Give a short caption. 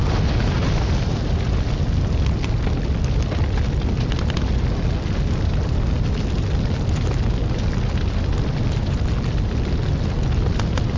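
A large house fire roaring, with a steady deep rumble and constant crackling and popping.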